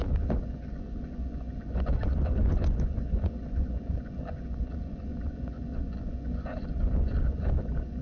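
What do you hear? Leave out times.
Low rumble and rattling knocks from a camera fixed to a moving wheelchair, picking up vibration as it rolls over the paved path, with wind buffeting the microphone.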